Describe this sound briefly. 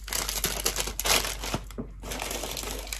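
Paper packaging rustling and crinkling as a rolled paper spell and striped paper bags are handled and taken from a box, in several uneven bursts.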